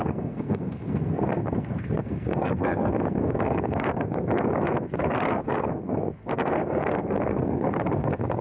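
Wind buffeting the microphone: a loud, gusting rumble that rises and falls, with a brief lull about six seconds in.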